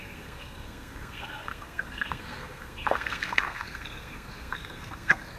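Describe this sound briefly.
Water splashing as a hooked fish is scooped into a landing net beside a boat and the net is lifted from the river.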